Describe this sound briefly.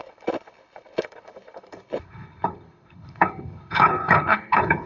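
Metal clicking and clinking as brake pad retaining pins and clips are fitted into a disc brake caliper and the caliper is handled and fitted back on the hub.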